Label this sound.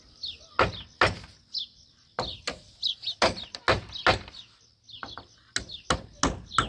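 hammer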